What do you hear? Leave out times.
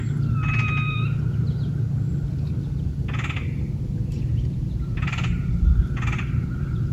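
Wild birds calling in the woods.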